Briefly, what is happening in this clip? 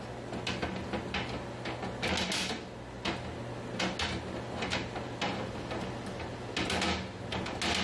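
Stacked plastic food-dehydrator trays clattering and knocking as they are set down and shifted on a countertop: a run of short, sharp clicks and knocks at irregular intervals.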